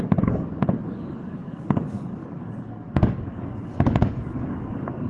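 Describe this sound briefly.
Aerial firework shells bursting in a display.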